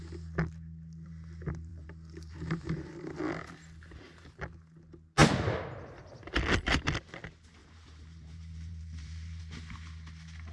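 A single gunshot about five and a half seconds in, sudden and loud with a short ringing tail, followed about a second later by a quick run of sharp knocks and clatters. Softer rustling comes before the shot.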